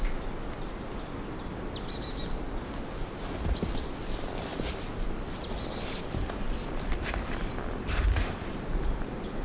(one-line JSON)
{"title": "Mukinje, Plitvička Jezera, Croatia - I walk through the forest, footsteps in the snow, birds singing", "date": "2021-01-23 16:34:00", "description": "I walk through the forest, footsteps in the snow, birds singing", "latitude": "44.88", "longitude": "15.63", "altitude": "677", "timezone": "Europe/Zagreb"}